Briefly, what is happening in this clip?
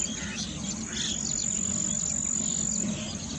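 Insects trilling.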